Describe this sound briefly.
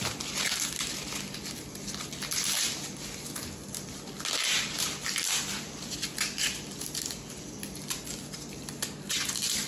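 Fresh green corn husks being peeled and torn off an ear of sweet corn by hand: crackling, rustling and tearing in irregular bursts, with a few sharper, louder snaps.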